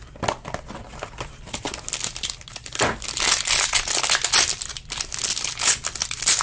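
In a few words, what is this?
foil wrapper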